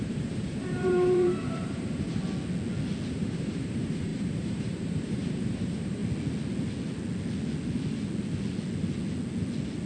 Poznan, Morasko, field road - cricket take one
zooming on a cricket, long sustain chirp